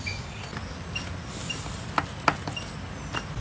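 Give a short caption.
A spoon tapping and scraping as a mound of kiri bath (Sri Lankan milk rice) is pressed flat and scored on a banana leaf: a few sharp clicks.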